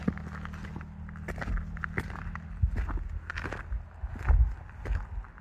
Sound effects > Human sounds and actions
Footsteps on Gravel
Footsteps on a gravelled road. Recorded on November 11th 2025 with a Google Pixel phone.
walking, cars, step, footsteps, road, walk, steps, gravel